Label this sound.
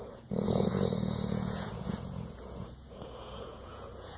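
dog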